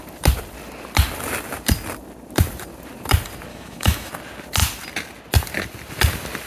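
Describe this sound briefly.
An axe chopping into the trunk of a small spruce at its base.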